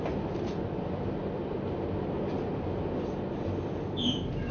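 Steady low rumble inside a passenger train carriage as the train pulls into a station, with a short high squeak about four seconds in.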